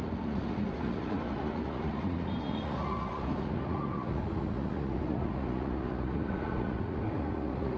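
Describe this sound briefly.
A vehicle engine running steadily close by.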